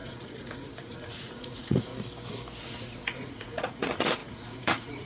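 Handling noise from hands moving the camera and small Lego toys: a handful of short knocks and clicks, one about one and a half seconds in and several close together near the end, over a faint low hum.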